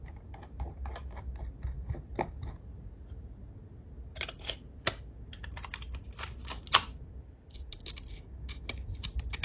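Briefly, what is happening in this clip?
Small machined metal parts of a full-metal turbofan engine model kit clicking and tapping against each other as they are handled and fitted together.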